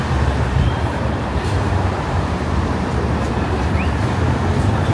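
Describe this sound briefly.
Road traffic on a busy street: cars driving past, heard as a steady engine and tyre rumble.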